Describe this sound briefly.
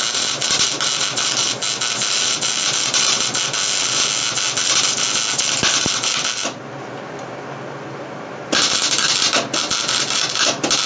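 Arc welder stitch-welding a repair into a steel baler rail.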